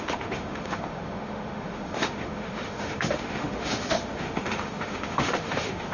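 Scattered light clicks and taps from a plate of chiffon cake being lifted and a corgi biting into the cake, the sharpest near the end.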